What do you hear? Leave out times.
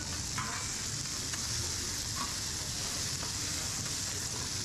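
Rice and vegetables sizzling on a flat-top griddle while being tossed and turned with two metal spatulas, with a few short scrapes of the steel blades across the griddle plate.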